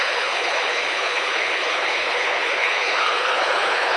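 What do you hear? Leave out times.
Steady static hiss from a NOAA weather radio receiver's speaker, with no voice coming through: the live warning audio is not being transmitted.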